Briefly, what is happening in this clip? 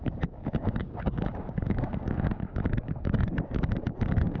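Rapid, irregular knocking and rattling from a camera jostling in its harness on a moving bloodhound's back, over the rush of wind on the microphone.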